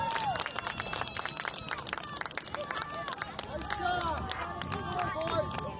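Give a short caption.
Soccer spectators and players talking and calling out, overlapping and indistinct.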